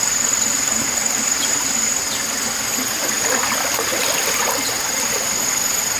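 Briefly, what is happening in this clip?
Stream water trickling under a steady, high-pitched insect drone, with a few short sharp sounds now and then.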